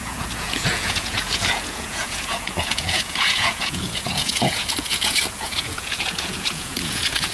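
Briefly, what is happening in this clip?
A Bernese Mountain Dog and a 12-week-old American Bulldog puppy play-fighting.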